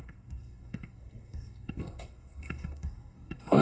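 A few faint, scattered clicks during a pause, then a man's voice starts speaking near the end.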